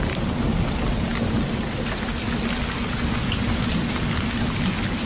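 Rain falling onto open water: a steady hiss with individual drops splashing through it and a low rumble underneath.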